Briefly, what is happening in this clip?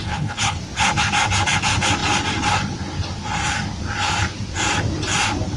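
Charcoal pencil scratching across paper in quick, short, repeated strokes, coming in runs with brief pauses between them.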